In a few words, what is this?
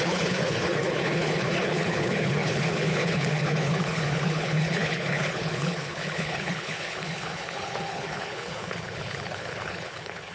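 train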